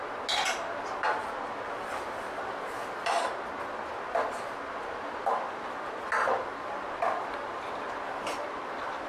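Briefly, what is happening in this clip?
Steel ladle clinking and scraping against a stainless steel saucepan as boiling milk is stirred.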